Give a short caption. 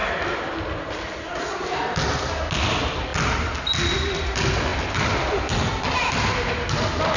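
Basketball bouncing on a gym floor in repeated knocks.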